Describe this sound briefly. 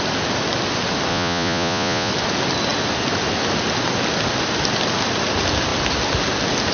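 Steady rain falling, an even hiss with scattered sharper ticks of drops striking.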